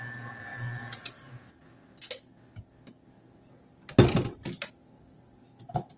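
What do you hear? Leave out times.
Tilt-head stand mixer motor running faintly.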